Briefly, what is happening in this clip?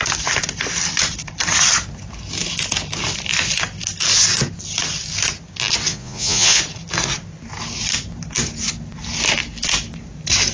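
Toy packaging being opened by hand.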